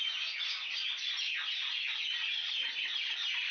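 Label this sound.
bird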